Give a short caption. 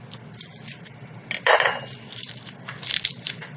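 Grilled fig leaves wrapped around a fish rustling and tearing as the wrapper is cut and pulled open by hand.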